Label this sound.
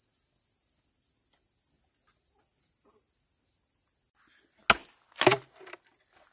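wood chopping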